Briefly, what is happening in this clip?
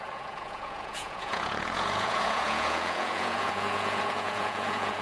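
Recorded diesel locomotive engine sound laid over the model railway.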